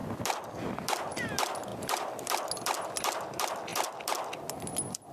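Atlas Gunworks Erebus 4.6-inch compensated 2011 pistol fired ten times in a steady string, about two to three shots a second, starting about half a second in.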